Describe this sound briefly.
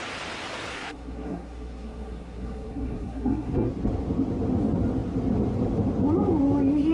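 Heavy, steady rain pouring down.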